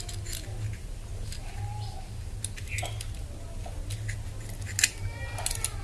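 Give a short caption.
Small, faint clicks and scrapes of wire and a plastic switch box being handled as wires are fitted into the switch terminals.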